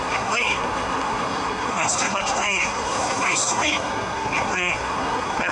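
A bird's short, high chirping calls, coming in small groups about once a second over a steady background hiss.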